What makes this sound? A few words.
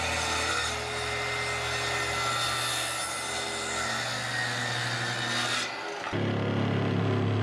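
power saw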